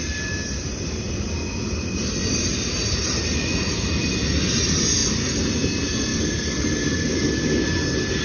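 CSX freight train's covered hopper cars and a tank car rolling past on the rails, a steady noise of steel wheels on track with faint high-pitched wheel squeals coming and going.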